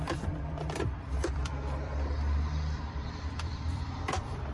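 Dashboard glove box lids in a pickup cab latching open and shut: sharp clicks about a third of a second in, near a second and a half, and just past four seconds. A low steady rumble runs underneath.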